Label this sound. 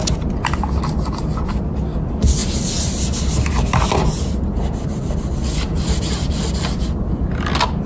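paper rustling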